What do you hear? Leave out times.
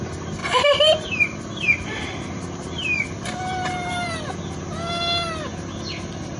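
A small kitten meowing several times.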